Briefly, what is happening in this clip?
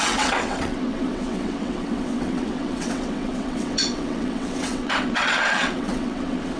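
Dishes and utensils clatter now and then over a steady low hum.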